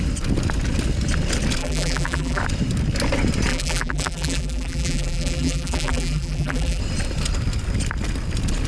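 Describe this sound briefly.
Mountain bike descending a rough trail: a steady low rumble from the tyres over dirt and rocks, with frequent clattering knocks from the bike.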